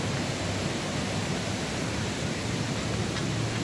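Steady rushing of a flooded river running high and white over rocks.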